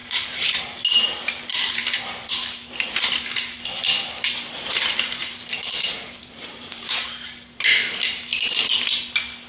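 Steel pushrods being pulled one by one from a Chevy 350 small-block's cylinder head and gathered in a hand, clinking and ringing against each other. A string of light metallic clinks, with a short lull about two-thirds of the way through.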